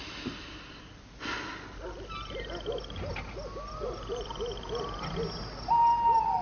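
Owl hooting: a quick run of repeated hoots about two seconds in, then a higher call that falls away near the end. A steady high-pitched insect chirring runs behind it, giving a night-time ambience.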